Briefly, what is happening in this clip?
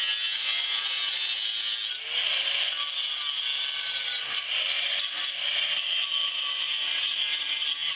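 Hand-held 4½-inch angle grinder with a general-purpose grinding disc grinding heavy rust off steel plate, loud and continuous. The motor's pitch wavers up and down as the disc is pressed harder and eased off.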